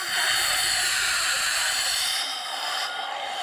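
Beer hissing and spraying out of a hand-pumped keg picnic tap into a plastic cup, a loud steady hiss that eases a little near the end. The foam in the cup suggests the keg is pouring foamy.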